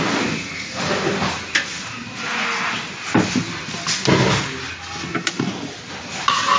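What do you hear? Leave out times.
A spoon and a ceramic soup bowl being handled and stirred: scattered clinks and knocks on the bowl and worktop.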